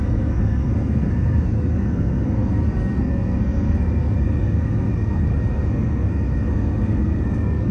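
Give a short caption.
Boeing 737-800's CFM56-7B turbofan engines heard from inside the cabin, running steadily.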